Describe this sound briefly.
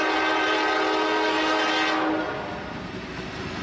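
Freight locomotive air horn sounding the grade-crossing signal, long, long, short, long, over the ringing bell of the crossing signals.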